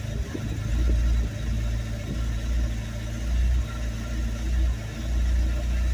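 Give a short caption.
A small car's engine idling with a surge.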